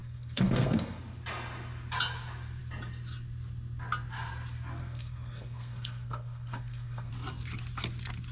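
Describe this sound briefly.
Hand tools clinking, scraping and rattling against metal engine parts in irregular bursts, over a steady low hum.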